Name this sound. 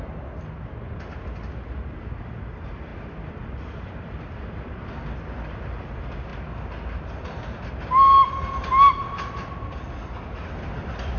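subway train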